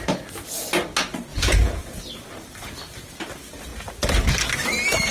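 Knocks, rubbing and one heavy thump from a phone being handled and swung close to its microphone, then a single high whine that rises and falls near the end.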